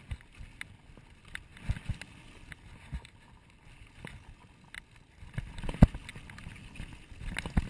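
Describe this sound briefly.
Mountain bike ridden on a dirt singletrack, heard from a camera on the handlebar: tyres rolling over sandy dirt and dry leaves, with the bike and mount rattling and knocking over bumps.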